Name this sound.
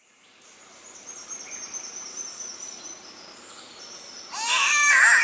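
catbird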